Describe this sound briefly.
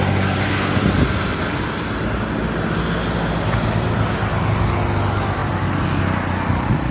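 Road traffic on a multi-lane highway: vehicle engines running and tyre noise swelling and fading as cars pass.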